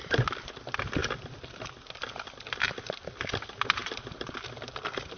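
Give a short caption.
Bicycle rolling along a rough towpath inside a brick-lined tunnel.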